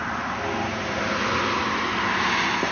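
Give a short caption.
A road vehicle passing on wet pavement.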